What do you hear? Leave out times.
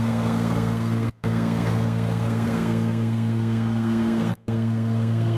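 Propeller engines of a small passenger airplane droning steadily, heard inside the cabin on approach to land: a loud, even hum with a low steady pitch and its overtones.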